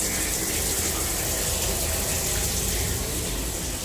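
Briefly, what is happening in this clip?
A few clicks.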